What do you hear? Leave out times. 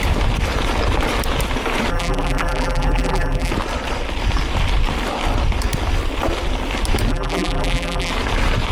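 Wind noise buffeting the microphone of a mountain biker's camera while riding dirt singletrack, over the rolling of the tyres on the trail, with scattered sharp clicks and rattles from the bike.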